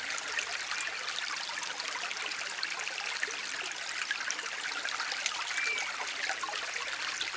Inkūnai, Lithuania, two streamlets
Two streamlets becoming one
Anykščių rajono savivaldybė, Utenos apskritis, Lietuva, 12 August 2022